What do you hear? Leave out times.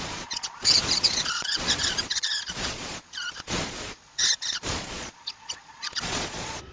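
Cordless drill driving an M3 tap into a small aluminium part in short stop-start bursts, with high-pitched squeals as the tap cuts the threads.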